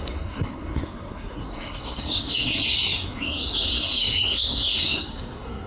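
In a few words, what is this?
bird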